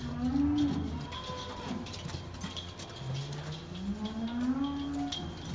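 Holstein dairy cows mooing: two long moos that rise in pitch, one at the start and a longer one from about three seconds in.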